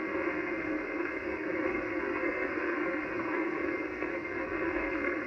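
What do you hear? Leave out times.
Steady receiver static from an Icom HF transceiver tuned to the 80-metre band: an even hiss held within the narrow single-sideband voice range. It is the open channel with no station transmitting.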